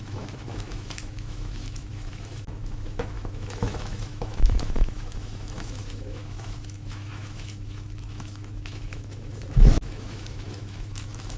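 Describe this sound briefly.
Hands crushing and crumbling dry gym chalk into powder: a steady soft crackling crunch.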